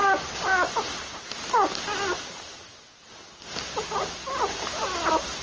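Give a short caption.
Newborn Border Collie puppies squeaking while they nurse.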